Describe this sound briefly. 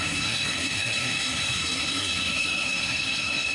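ICE high-speed train rolling along the platform with its brakes squealing in high steady tones over the rumble of its wheels.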